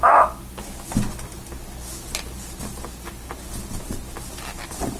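Handling noise of a talking Disney Tarzan plush gorilla being bounced in the hand: soft rustling of fur and light taps. A short grunt-like burst of the toy's voice comes at the very start.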